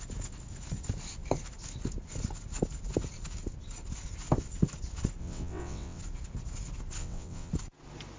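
Hand kneading a yeast dough in a bowl: irregular soft knocks, two or three a second, as the dough is pressed and pushed against the bowl. The knocking stops abruptly near the end.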